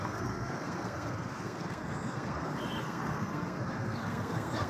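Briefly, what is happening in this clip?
Freight train of tank wagons crossing a rail bridge: steady rumble and clatter of wheels on the rails, with road traffic passing below.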